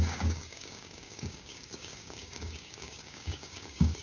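Hand patting and pressing corn tortillas on a metal comal: a few soft, dull thumps, the loudest just after the start, with faint quick high ticks in between.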